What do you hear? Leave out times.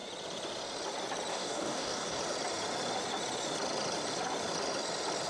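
Electric RC monster truck with dual 27-turn brushed motors pulling a weight sled slowly across dirt: motors and drivetrain running steadily under heavy load while the big tires spin and churn the dirt.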